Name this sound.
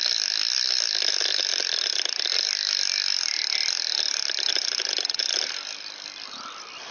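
fishing reel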